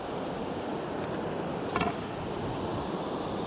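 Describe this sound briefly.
Steady rushing of a mountain river's white-water rapids, with irregular clicks and knocks of footsteps on loose rocks.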